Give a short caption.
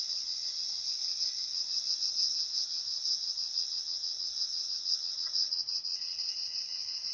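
Cicadas singing: a loud, continuous, high-pitched buzz with a fine rapid pulse, shifting abruptly in level and tone a few times.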